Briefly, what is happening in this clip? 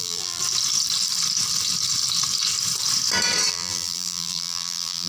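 Chopped onions sizzling in hot oil in a steel pot.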